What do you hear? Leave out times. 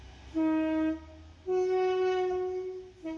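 Transport for Wales Class 175 diesel multiple unit sounding its two-tone horn: three blasts (short, long, short).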